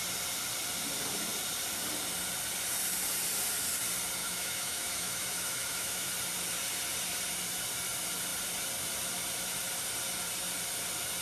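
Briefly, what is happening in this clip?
Thermwood Model 67 CNC router running: a steady hiss over a low hum, swelling slightly a few times as the machine works.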